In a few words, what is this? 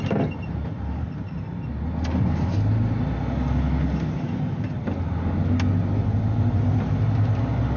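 truck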